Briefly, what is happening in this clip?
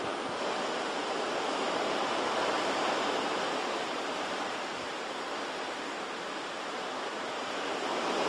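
Pacific Ocean surf washing onto the shore.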